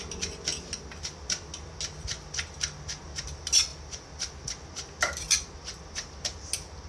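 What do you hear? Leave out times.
Wooden pestle pounding shredded green papaya salad in a clay mortar.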